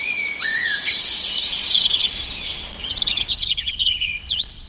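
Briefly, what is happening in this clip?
Woodland songbirds singing: overlapping songs built from quick series of short, high, repeated notes, with the background changing abruptly a few times as between separate recordings.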